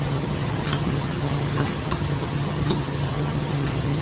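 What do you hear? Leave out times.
A few faint, irregular ticks from a small screwdriver working tiny nickel-plated screws into a camera's top plate, over a low steady hum.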